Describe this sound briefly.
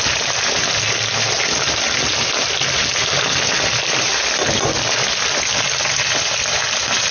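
Chicken wings and thighs frying in hot oil in a skillet: a steady sizzle dense with small crackles and pops.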